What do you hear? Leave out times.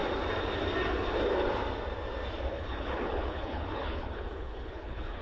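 Japan Airlines Boeing 767's twin jet engines at takeoff thrust through the takeoff roll and lift-off.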